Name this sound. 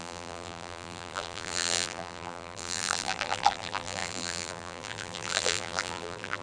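fish splashing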